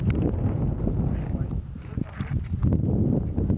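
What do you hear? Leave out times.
Wind buffeting the camera's microphone: a loud, uneven low rumble that never lets up.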